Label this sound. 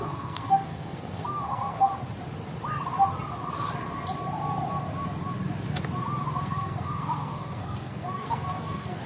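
animal calls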